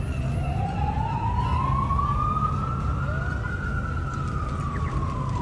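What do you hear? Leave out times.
An emergency vehicle's siren sounding one slow wail.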